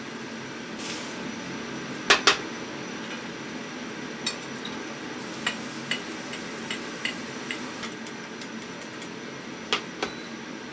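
Metal ladle and fork clinking and tapping against a frying pan and a plate, with two sharp knocks about two seconds in, lighter ticks after, and two more knocks near the end, over a steady hum.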